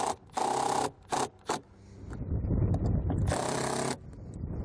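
Cordless drill driving screws into the baggage lock actuator on a compartment door, in short trigger pulls: several quick bursts in the first couple of seconds and another about three and a half seconds in, with a low rumble in between.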